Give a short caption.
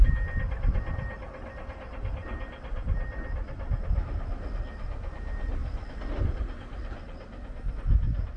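Wind buffeting the microphone in gusts, a low rumble that rises and falls.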